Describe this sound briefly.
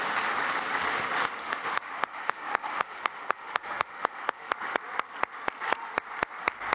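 Audience applauding.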